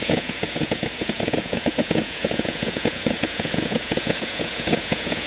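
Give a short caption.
Fish Out of Water consumer fountain firework burning.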